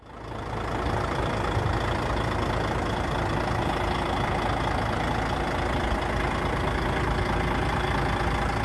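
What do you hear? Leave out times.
DAF XF105 460 tractor unit's diesel engine idling steadily.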